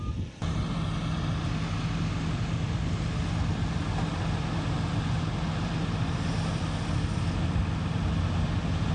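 Truck-mounted forklift's engine running steadily with a low hum while it unloads lumber from a delivery flatbed. A single backup-alarm beep sounds in the first half second.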